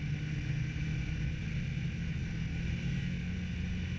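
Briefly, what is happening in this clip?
Snowmobile engine running at speed along a groomed trail, with wind and track noise.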